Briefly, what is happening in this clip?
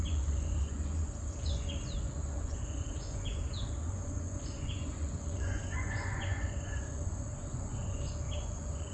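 Insects calling.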